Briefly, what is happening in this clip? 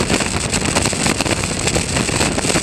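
Caterham Seven race car at speed, heard onboard: four-cylinder engine running hard at high revs under heavy wind rush on the open car's microphone.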